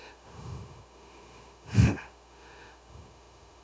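A man's short, sharp breath or exhale into a handheld microphone about two seconds in, between stretches of near-quiet with a faint steady hum.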